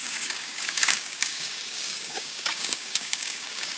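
African elephant feeding in grass and bush: irregular crackles and snaps of stems and twigs being pulled and broken, over a steady hiss.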